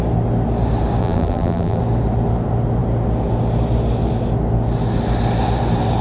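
A person breathing slowly, a few long breaths in and out each lasting a couple of seconds, over a steady low hum.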